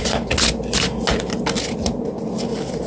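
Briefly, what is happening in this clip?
Tarot deck being shuffled by hand.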